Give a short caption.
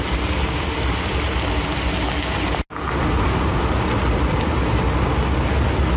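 Mixed vegetables sizzling steadily as they fry in a skillet.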